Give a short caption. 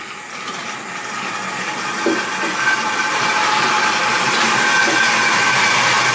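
Model railway train hauling tank wagons along the layout track.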